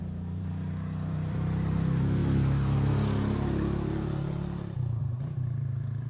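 A motor vehicle engine passing by, growing louder to a peak about two to three seconds in and then fading.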